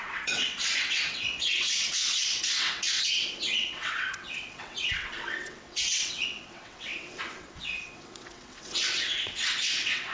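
Silicone spatula stirring and scraping soft cream filling around a ceramic bowl, in irregular strokes. Birds chirp in the background.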